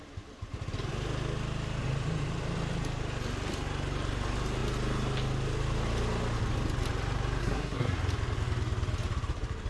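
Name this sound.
scooter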